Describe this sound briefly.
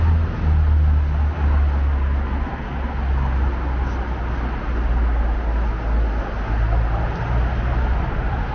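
Steady road traffic noise from a busy city street, cars passing continuously.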